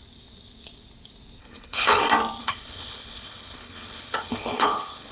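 Sliced onions and butter sizzling faintly on a steel Blackstone flat-top griddle. From about two seconds in, two metal spatulas scrape and clack several times against the griddle as the onions are stirred.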